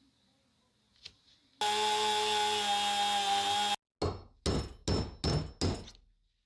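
A small power drill runs steadily for about two seconds, boring into the pin at the centre of the sharpener's crank-handle knob, and cuts off suddenly. Then come five sharp hammer taps, about two and a half a second, driving the pin out.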